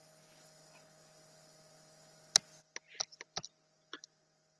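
Steady low mains hum under a faint noise floor. About two and a half seconds in there is one sharp click, then the hum cuts off and a string of short clicks follows.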